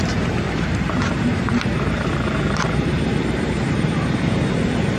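A steady low engine drone, with a few short high ticks over it, the clearest about two and three seconds in.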